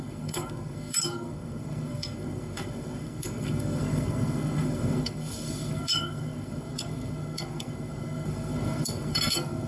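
Metal spoon clinking against a glass bowl while scooping soup: about ten sharp, irregular clinks, the loudest near the start and near the end, over a steady low background hum.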